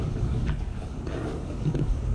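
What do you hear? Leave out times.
Metal shopping cart being pushed across a shop floor: a steady low rumble from the rolling wheels, with scattered clicks and rattles from the wire basket.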